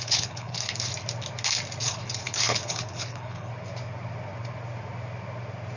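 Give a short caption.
Trading cards being handled and flicked through by hand.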